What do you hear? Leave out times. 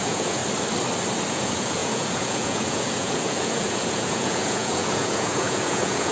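A river rushing over rocks: a loud, steady roar of running water.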